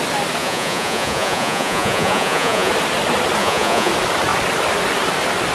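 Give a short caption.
Rushing water of a waterfall and its rocky stream.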